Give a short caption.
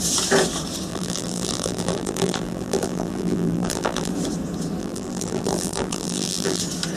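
Origami paper being folded by hand: irregular rustling and scraping as fingers press and run along the creases, with scattered sharp clicks of the paper against the wooden tabletop.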